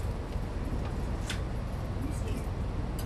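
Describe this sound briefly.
Thin metal spatula clicking and scraping on a hot griddle as baked dorayaki pancakes are lifted off and set on a wire rack, over a steady low background hum.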